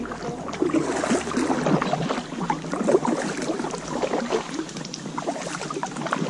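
Kayak paddle strokes in shallow creek water: the blade dipping and splashing, with a dense crackle of drips and small splashes.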